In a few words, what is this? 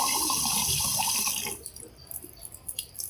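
water tap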